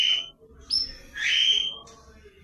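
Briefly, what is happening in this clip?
Ultramarine grosbeak (azulão) calling: a few short, sharp notes that drop in pitch.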